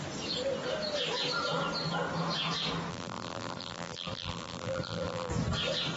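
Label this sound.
birds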